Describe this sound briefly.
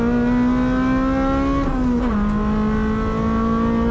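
Toyota Corolla AE101's 4A-GE 20-valve four-cylinder engine under hard acceleration on track, heard from inside the cabin.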